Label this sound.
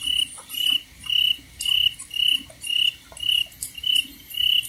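cricket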